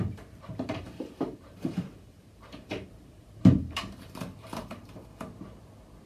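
Soft knocks, taps and rustles of someone moving about at a desk, with one louder thump about three and a half seconds in.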